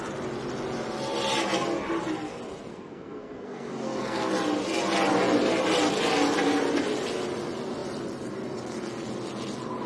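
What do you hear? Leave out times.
A pack of NASCAR K&N Pro Series stock cars running at race speed, their V8 engines rising and falling again and again as the cars come past and pull away.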